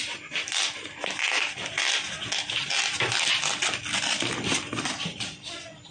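A fresh bamboo shoot being peeled by hand: its stiff outer husk sheaths rustle and crackle as they are pulled back and stripped off, in irregular bursts that die down near the end.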